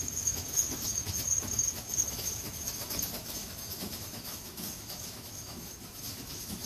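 A horse's hoofbeats on soft arena dirt as it goes past and away, loudest in the first few seconds and fading after. Under them runs a steady high-pitched drone.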